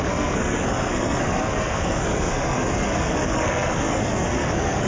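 Steady rushing of ocean surf breaking on the beach.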